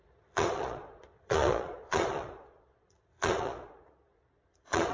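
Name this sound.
pistol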